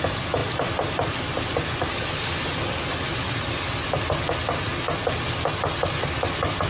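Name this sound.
wooden spoon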